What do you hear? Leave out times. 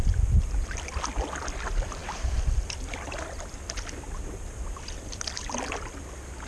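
Kayak paddling on calm river water.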